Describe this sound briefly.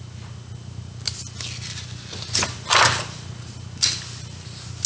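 Paper pages of a picture book rustling as a page is turned: a few short swishes.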